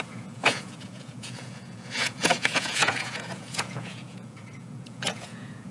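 Pages of a paper picture book being handled and turned: several short paper rustles and crackles, over a faint steady low hum.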